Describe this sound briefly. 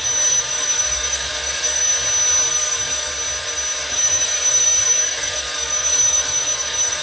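A small electric motor runs steadily with a high whine, likely the drive that moves the paper under the fixed brush.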